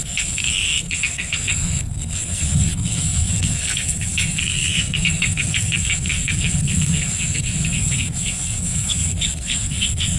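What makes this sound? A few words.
insect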